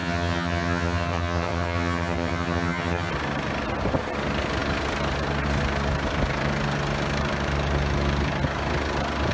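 Steady low engine drone under a dense, even hiss, with a brief knock a little over three and a half seconds in.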